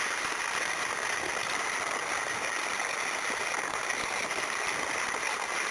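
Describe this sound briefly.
Steady scraping hiss of skis sliding over groomed snow while being towed uphill on a drag lift.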